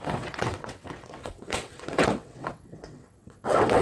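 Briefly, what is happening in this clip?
Plastic zip-top bag crinkling and rustling as it is handled and opened, in irregular bursts.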